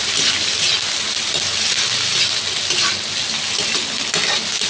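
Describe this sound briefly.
Diced onion and strips of red pepper sizzling in oil in a wok, stirred with a metal ladle that scrapes and clicks against the pan.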